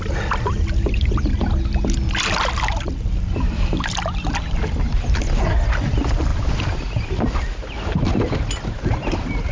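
Water splashing in short bursts as a muskellunge is handled in a landing net at the boat's side and lifted out, over a constant low rumble of wind on the microphone. A steady low hum runs under it for about the first half.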